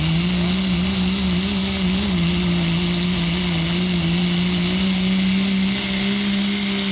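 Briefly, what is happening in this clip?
Diesel pickup trucks pulling a sled at full throttle, one after the other. Each gives a steady, heavy engine note with a high whistle that rises in as its pull begins.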